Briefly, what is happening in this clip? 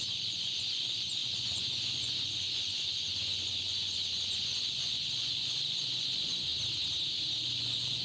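Massed peeping of hundreds of day-old male chicks packed in ventilated cardboard chick boxes: a dense, continuous high chirping with no let-up, over a low steady hum.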